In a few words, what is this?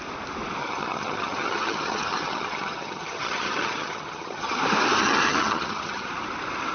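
ocean waves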